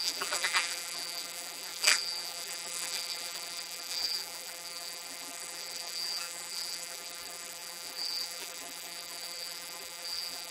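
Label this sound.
metal clinks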